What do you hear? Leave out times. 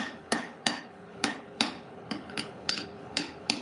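Hand hammer striking a hot wrought iron bar on an anvil.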